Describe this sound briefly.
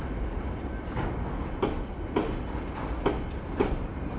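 Empty coal wagons of a freight train rolling past.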